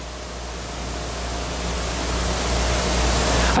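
Steady hiss with a low hum underneath, the recording's own noise during a pause in speech, swelling gradually louder and then cutting off abruptly as the voice comes back near the end, as a recorder's automatic gain turns up the silence and drops back for speech.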